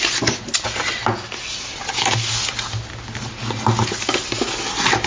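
Cardstock being folded along its score lines and creased down by hand, with paper rustling and rubbing and several sharp clicks and ticks as it is handled on a scoring board, over a faint low hum.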